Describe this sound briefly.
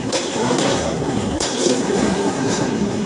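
A roll-forming machine runs with a steady low hum as a long profiled steel roofing sheet slides out along its guide.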